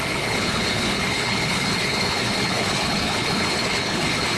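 Steady drone of running machinery in a chiller plant room, with a constant high whine over it.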